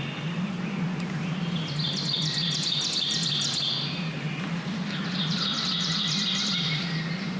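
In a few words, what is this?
songbird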